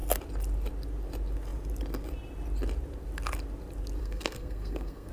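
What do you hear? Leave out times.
Close-miked eating: biting and chewing pieces of grilled sausage dipped in mayonnaise sauce, with many short, wet mouth clicks scattered throughout.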